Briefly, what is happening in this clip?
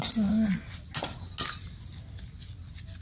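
A few light metallic clinks and knocks of tools, among them a gas torch cylinder, being set down on brick pavers, spread out with pauses between them.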